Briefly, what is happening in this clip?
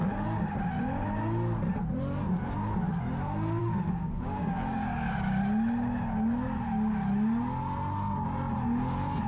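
Nissan 350Z's V6 engine revving up and falling back over and over while drifting, with tyres squealing through the slides, heard from inside the cabin.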